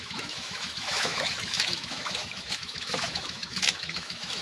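Seawater splashing and trickling off a wet fishing net as it is hauled hand over hand into an outrigger boat, in irregular splashes over a steady low rumble.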